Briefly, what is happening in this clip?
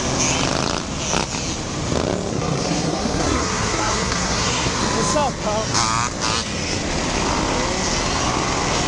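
Engines of a group of dirt bikes and the camera rider's machine running along a street under heavy wind rush on the camera.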